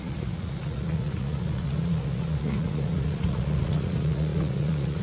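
Steady low engine hum, with a few faint brief high ticks over it.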